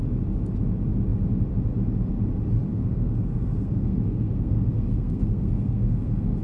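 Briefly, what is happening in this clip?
Cabin noise inside a Boeing 737-300 airliner descending on approach with flaps extended: a steady low rumble of its CFM56-3 engines and the rushing air, heard from a window seat over the wing.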